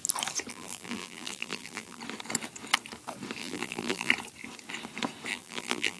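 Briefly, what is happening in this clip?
Close-miked biting and chewing of a fat chocolate Oreo-cookie macaron.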